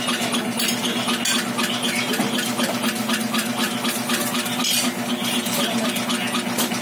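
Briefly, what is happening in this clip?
Steady hum of a small electric motor, even throughout, with a few faint ticks.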